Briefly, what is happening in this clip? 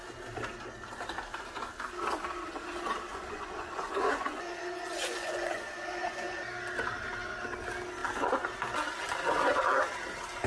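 Vertical slow juicer running, its auger crushing apple and carrot pieces with a steady grinding hum and irregular crunching and squeaking.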